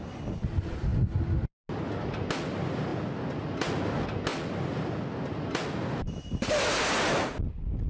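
Warship's twin-barrel naval gun firing: several sharp reports at uneven intervals, with a longer loud blast about six and a half seconds in, over steady wind and sea noise. The sound cuts out for an instant about one and a half seconds in.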